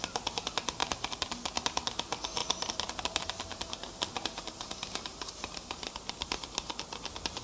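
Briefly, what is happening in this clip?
Rapid, continuous fingertip tapping on a small hard handheld object, a dense run of light clicks.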